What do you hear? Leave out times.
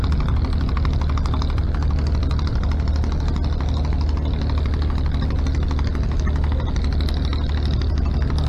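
An abra water taxi's engine running steadily under way, a loud low drone mixed with rushing water and wind noise.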